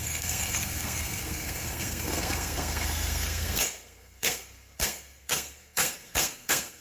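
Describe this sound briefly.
Evanix semi-automatic air pistol firing sharp cracks.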